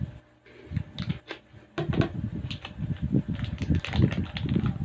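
A plastic food packet crinkling and crackling as it is snipped with scissors and then pulled open by hand: a few scattered clicks at first, then a dense run of irregular crackles from about two seconds in.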